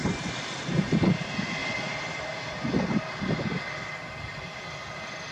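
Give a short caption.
Jet airliner's twin turbofan engines running on the ground, a steady high whine under a roar that swells and fades in irregular surges.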